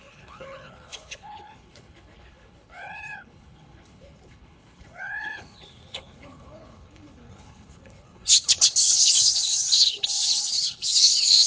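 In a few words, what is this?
monkey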